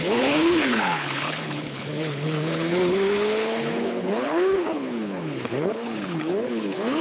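Formula SAE race car's four-cylinder Honda CBR600 engine revving up and down in quick sharp swings, with a longer, steadier climb in revs in the middle, as the car is driven in a drift.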